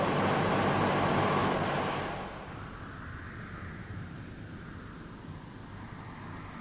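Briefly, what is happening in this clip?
A car approaching along an open road and passing.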